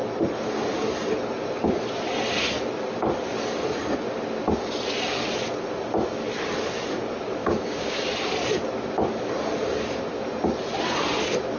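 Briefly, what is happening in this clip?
Machete blade being stropped on a compound-loaded strop board, rubbing strokes of steel over the strop that slick up the edge.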